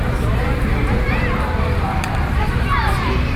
Bihu Park, Taipei City - Walk in the park
Walk in the park, Traffic Sound
Binaural recordings